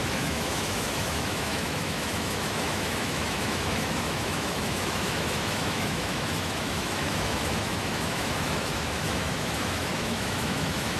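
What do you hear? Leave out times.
Almond cracking, sieving and shell-separating machinery running: a loud, steady, dense noise with no distinct rhythm or pitch.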